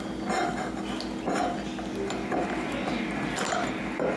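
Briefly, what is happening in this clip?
Metal winged corkscrew clicking and scraping as it is worked on a wine bottle's cork.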